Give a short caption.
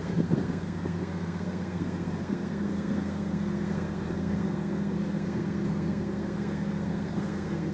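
Harbour ferry's diesel engine running steadily under way, a low even drone that does not change pitch, with a faint hiss of wind and water over it.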